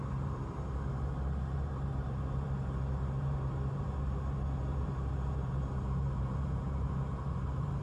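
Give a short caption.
Cessna 208 Caravan's single Pratt & Whitney PT6A turboprop engine and propeller heard from inside the cabin while taxiing: a steady drone with a strong low hum, slowly growing louder.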